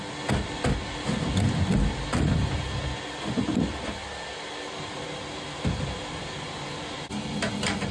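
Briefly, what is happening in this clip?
Shop vacuum running, its hose sucking heavy soot and scale out of a badly sooted oil boiler's heat exchanger.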